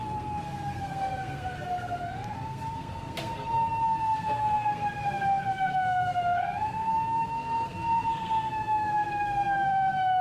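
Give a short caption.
A siren wailing for an earthquake drill: each cycle rises quickly.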